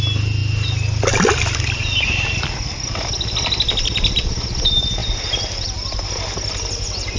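Outdoor lake ambience: a steady high insect buzz over a low steady hum, with scattered short chirps and one brief swishing sound about one and a half seconds in.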